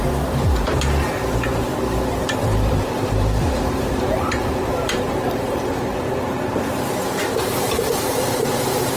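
Onions frying in oil with a steady sizzle while a wooden spatula stirs them, now and then knocking against the side of the pot. About two thirds of the way in the sizzle gets louder and brighter.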